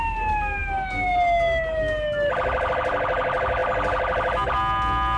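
Police car siren: one long wail that climbs sharply and then slowly falls in pitch. About two seconds in it switches to a rapid pulsing pattern.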